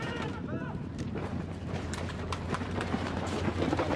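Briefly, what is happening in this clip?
Heavy military vehicles running, a tank's engine among them, a steady low rumble broken by a few abrupt cuts.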